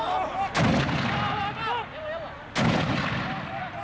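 Mortar fired twice, about two seconds apart, each shot a sharp blast with a low rumbling tail, while men shout between the shots.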